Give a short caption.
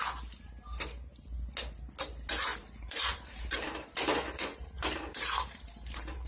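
A spoon stirring thick, wet aloo gobhi masala in a kadhai.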